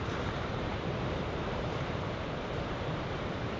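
Steady wind noise on the microphone over the constant wash of surf breaking on an offshore reef.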